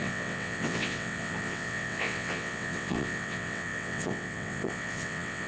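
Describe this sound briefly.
Gas stove burner running under a wok of heating oil: a steady hiss and hum with a faint high whine, broken by a handful of soft clicks and knocks.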